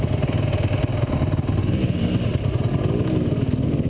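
Dirt bike engine running under way on a trail, with a steady low, fast pulsing exhaust note. About halfway through, the engine pitch rises and falls a little as the throttle changes.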